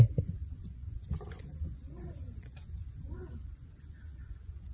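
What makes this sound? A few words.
voice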